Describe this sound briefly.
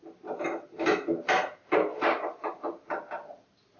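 Screwdriver and metal parts clicking and knocking as the overflow tray is screwed to the underside of a coffee machine.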